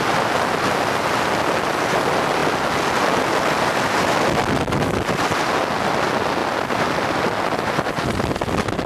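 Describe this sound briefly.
Wind rushing over the microphone at downhill-skating speed, mixed with a steady road roar from wheels rolling on asphalt.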